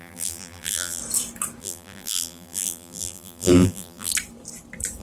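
Close-up chewing of a mouthful of grilled cheese sandwich: a run of short wet mouth clicks and smacks. A brief hum of the voice comes about three and a half seconds in.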